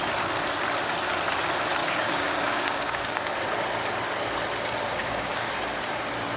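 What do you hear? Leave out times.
Steady rush of running water from a stream, an even noise with no break.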